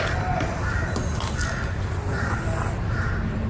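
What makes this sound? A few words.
crow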